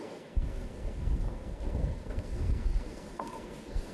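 Handling noise on a microphone: an uneven low rumble with bumps and rustles starting about half a second in, and a sharp knock near the end.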